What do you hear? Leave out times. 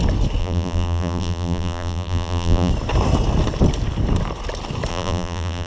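Mountain bike ridden along a dirt singletrack: steady rumble of tyres over the ground and wind on the microphone, with scattered clicks and rattles from the bike.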